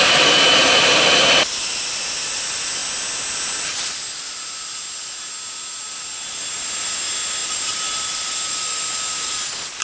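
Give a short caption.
Electric hand mixer running steadily, its beaters whipping fresh cream in a stainless steel pot: the first stage of churning butter.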